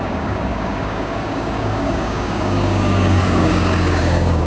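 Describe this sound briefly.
Road traffic: motor vehicle engines running under a steady rumble.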